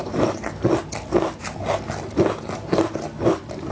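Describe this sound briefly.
Close-miked chewing of whole peeled garlic cloves.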